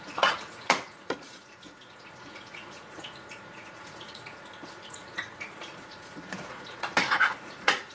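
A metal spoon stirring vegetables in a stainless steel pot, scraping and knocking against the pot a few times near the start and again near the end. Between the strokes the vegetables sizzle faintly over the flame.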